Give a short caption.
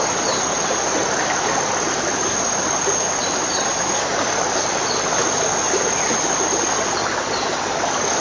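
Forest ambience: an insect's continuous high, thin trill that breaks off briefly a few times, over a steady rushing hiss, with faint short chirps scattered through it.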